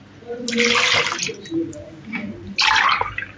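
Milk being poured, splashing into a mug and into a bowl of cake batter in two pours, about half a second in and about two and a half seconds in.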